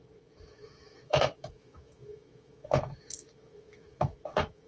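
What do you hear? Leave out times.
Cured epoxy resin coasters clacking as they are handled and set down on a hard work surface: about seven sharp clicks and knocks at uneven intervals, over a faint steady hum.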